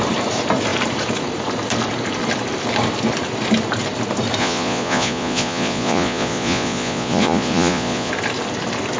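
Pork medallions and peach slices simmering in a peach brandy jus in a skillet, a steady bubbling sizzle, with the scrape and scattered clicks of a spatula stirring in the pan.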